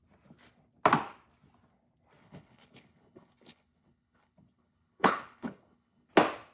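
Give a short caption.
Plastic cowl cover panel of a Mercedes-Benz W202 being pressed down by hand and snapping into its clips.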